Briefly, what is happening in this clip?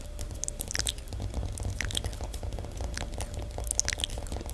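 Long fingernails tapping and scratching on a hard floor in quick, irregular clicks, close to the microphone.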